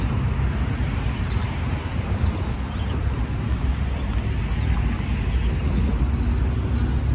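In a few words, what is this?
locomotive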